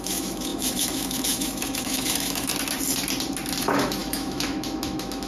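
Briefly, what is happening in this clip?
Confetti sprinkles shaken from a plastic shaker, rattling inside it and scattering onto the ice cream and the steel tray as a fast run of tiny clicks.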